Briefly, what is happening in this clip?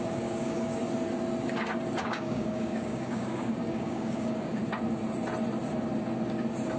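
JCB backhoe loader's diesel engine running steadily from inside the cab, with occasional knocks and clatter as the backhoe digs into stony soil.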